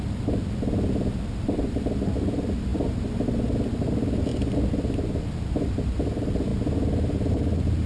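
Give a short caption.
A low, steady mechanical hum made of several tones.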